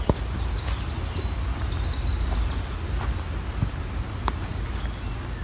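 Footsteps through woodland undergrowth: a few irregular sharp snaps and crackles of twigs and leaf litter underfoot over a low steady rumble. Faint high bird chirps come in the middle.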